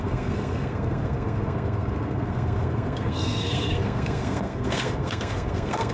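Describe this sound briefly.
A steady low whooshing background noise.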